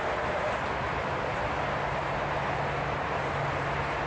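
Steady highway traffic noise, an even rush of passing vehicles, with a low engine hum joining about two seconds in.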